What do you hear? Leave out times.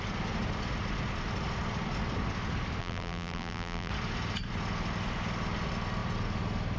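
Farm machinery engine idling steadily.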